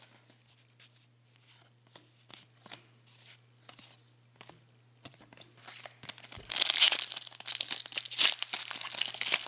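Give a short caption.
Hockey card pack wrapper being torn open and crinkled by hand, in three spells of crackling.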